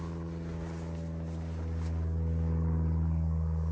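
A steady low engine drone, evenly pitched, growing a little louder about two seconds in.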